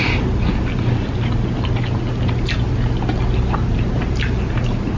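A person eating ribeye steak, chewing softly with scattered small mouth clicks and smacks.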